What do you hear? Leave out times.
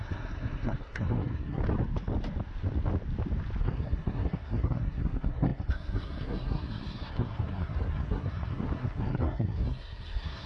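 Heavy wind buffeting on a bike-mounted camera's microphone over the road and tyre noise of a group of road bikes riding together.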